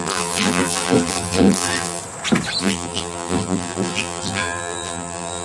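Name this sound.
playground equipment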